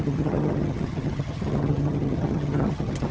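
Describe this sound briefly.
Wind buffeting the camera's microphone: a steady, loud, low rumble.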